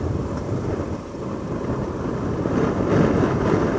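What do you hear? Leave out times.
Honda XR650L's single-cylinder four-stroke engine running as the dirt bike rides over rough trail, with wind noise on the microphone.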